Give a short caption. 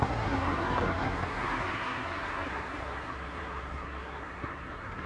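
A passing vehicle.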